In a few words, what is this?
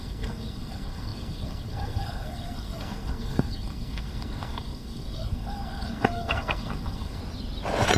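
ambience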